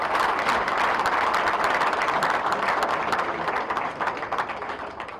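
Audience applauding, many people clapping at once; it holds steady, then dies away near the end.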